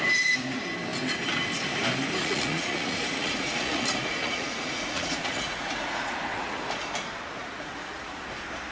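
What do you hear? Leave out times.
Manx Electric Railway tram No 7 and its trailer running past on the roadside track.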